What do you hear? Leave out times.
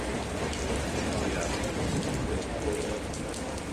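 Steady rain falling on pavement, with scattered raindrop hits close by.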